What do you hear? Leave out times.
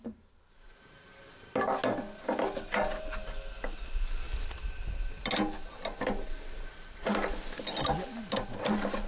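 Metal hand-work on a small diesel engine's fuel injection pump: a low rumble.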